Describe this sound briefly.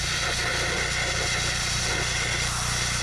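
Air carbon arc gouging: the arc crackles and hisses steadily as it cuts old welds off a loader bucket's ears, over a steady low hum.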